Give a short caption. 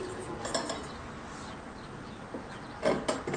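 Metal fork clinking and scraping on a china plate, with porcelain tableware knocking as it is handled: scattered short clinks.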